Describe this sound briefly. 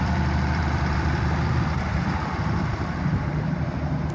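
Case 2090 tractor's six-cylinder diesel engine running steadily as the tractor drives slowly across gravel.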